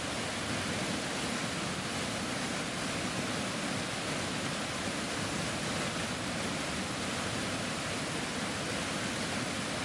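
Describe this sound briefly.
Waterfall pouring over a rock ledge: a loud, steady, unbroken rush of white water.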